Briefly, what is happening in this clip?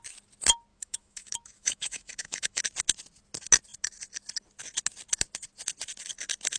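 Thin metal pick scraping and ticking inside an iPhone's Lightning charging port as it digs out packed lint: a dense run of sharp ticks and scratchy scraping.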